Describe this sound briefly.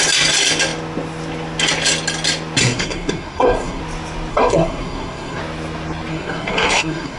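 Stainless steel dry-stack exhaust pipe sections clinking and knocking against each other and their flanges as they are handled into place.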